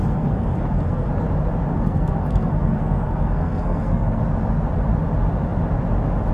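Steady engine and tyre noise heard inside the cabin of a car with an automatic gearbox while it drives along, with a few faint clicks near the end.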